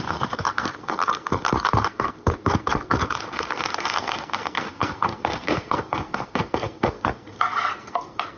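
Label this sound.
chopsticks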